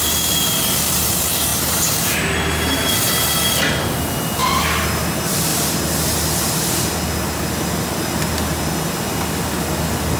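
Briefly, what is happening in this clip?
Plastics-factory machinery running.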